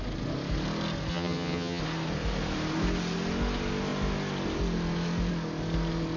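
Polaris RZR 1000 side-by-side's parallel-twin engine running under load as it crawls through muddy ruts, the revs rising a little about halfway through and then holding steady. Uneven low thumps run underneath.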